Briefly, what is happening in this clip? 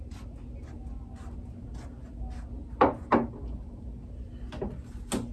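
Light knocks and clacks of things being handled and set down on a table, over a low steady room hum.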